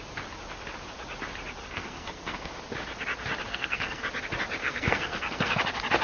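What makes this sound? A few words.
dog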